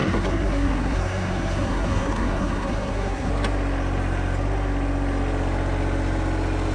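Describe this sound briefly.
John Deere 1025R compact tractor's three-cylinder diesel engine running steadily while the front loader works, with a few single knocks.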